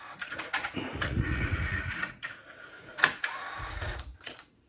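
Sony TC-C5 cassette changer's loading mechanism cycling: its small motor whirs in two stretches, with sharp clicks and clunks in between as it moves the cassettes. The mechanism has just been re-belted and re-timed and is working.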